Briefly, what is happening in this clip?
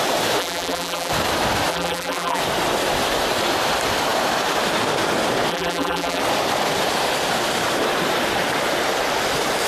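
Surf washing onto a sandy beach: a steady rushing with slow, gentle swells in level.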